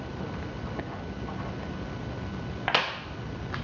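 A single sharp click about three seconds in, a pen being set down on a hard tabletop, over a steady low background hum.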